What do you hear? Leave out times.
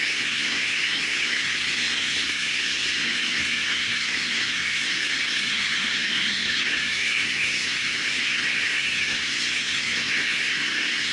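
Steady rush of wind and road noise from a motorcycle riding along at speed, even and unbroken throughout, with no distinct engine note standing out.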